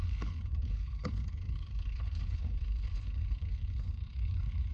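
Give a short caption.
Wind buffeting the microphone of a camera on a moving road bike, heard as a heavy, uneven rumble over a steady hiss of tyres on the road.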